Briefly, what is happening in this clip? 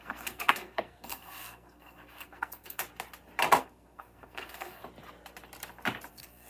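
Irregular light clicks and taps of small objects being handled and set down on a desk, with a few louder knocks.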